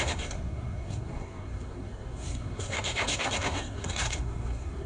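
Heart-shaped metal cake ring pressed and twisted into a chocolate sponge sheet on baking paper to cut out hearts, giving short rubbing scrapes: a brief cluster at the start and a longer one about three seconds in.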